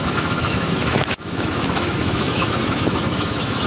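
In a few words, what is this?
background noise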